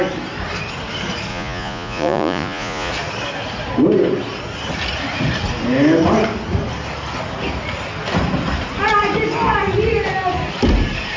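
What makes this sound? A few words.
voices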